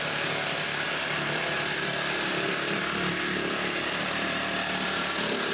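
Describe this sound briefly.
DeWALT DW331 jigsaw cutting through 3/4-inch plywood at speed setting 5 with orbital action at 1: a steady sawing rattle under a high motor whine.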